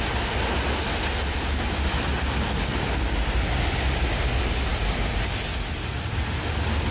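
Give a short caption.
Autorack freight cars rolling past at speed: a steady rumble of steel wheels on rail, with high-pitched wheel squeal coming and going in stretches.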